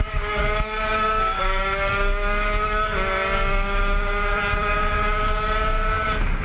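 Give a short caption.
80cc two-stroke shifter kart engine at racing speed, revving hard up through the gears: the pitch climbs and drops back at each upshift.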